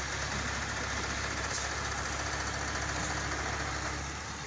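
Mobile crane's diesel engine running steadily with a low hum as it lifts a heavy wooden crate, easing off about four seconds in.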